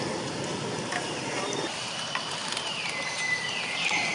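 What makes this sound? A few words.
animal calls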